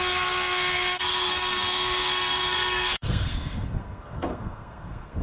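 A power tool running at a steady high-pitched whine, which stops abruptly about three seconds in. Then come a few short scraping strokes as the cut edge of the panel is bevelled with a hand tool.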